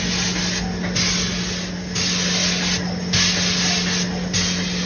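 Airless putty sprayer with a large tip fitted, spraying wall putty in a loud hissing jet that surges and dips about once a second as the gun sweeps back and forth over the wall, laying a thick coat. A steady low hum runs underneath.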